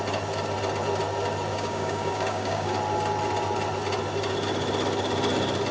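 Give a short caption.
Home-built Gingery milling machine running.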